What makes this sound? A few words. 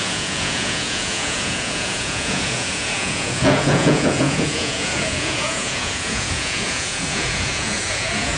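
steam locomotive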